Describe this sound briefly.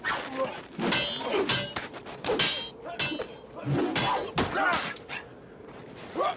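Swords clashing in a film fight.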